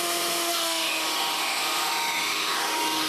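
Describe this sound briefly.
Craftsman benchtop thickness planer running with a steady whine while it planes a reclaimed shiplap board.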